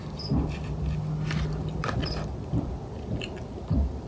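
Close-up chewing of a mouthful of soft scrambled eggs, with scattered wet mouth clicks; one sharp click about one and a half seconds in is the loudest. A low steady hum runs under the first half and then stops.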